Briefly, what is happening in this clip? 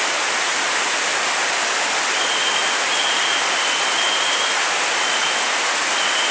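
Steady rushing of floodwater, an even hiss without distinct events.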